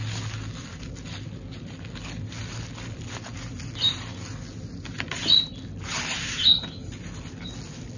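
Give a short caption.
Rustling and crinkling of mail packaging being handled.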